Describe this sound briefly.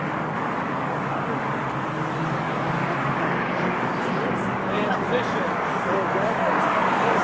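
Street traffic.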